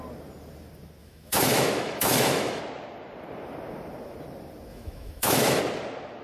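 Palmetto State Armory AR-15 rifle firing three semi-automatic shots: two about two-thirds of a second apart, then a third about three seconds later. Each crack rings out with a long fading echo.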